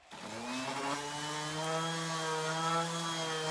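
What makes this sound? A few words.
orbital sander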